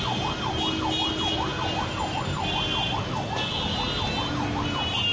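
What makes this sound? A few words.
siren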